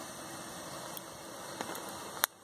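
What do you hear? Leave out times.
Twig fire burning in a small perforated metal wood stove under a kettle: a steady crackle and hiss with scattered sharp pops.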